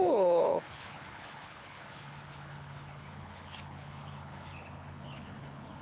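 A short, loud cry that falls in pitch, lasting under a second, at the start. After it only a faint, steady low hum remains.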